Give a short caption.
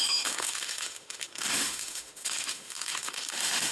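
Glass mason jars clinking, and cellophane-wrapped hard sweets (mint humbugs) crinkling and clattering as they are poured from their plastic bag and dropped into a glass jar. Several sharp clinks carry a brief glassy ring.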